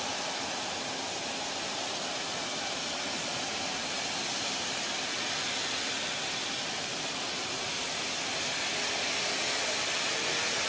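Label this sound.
jet engine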